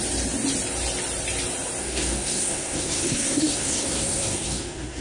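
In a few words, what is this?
faucet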